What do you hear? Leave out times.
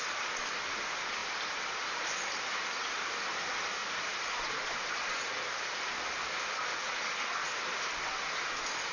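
Light, steady rain falling: an even hiss with scattered faint ticks of drops.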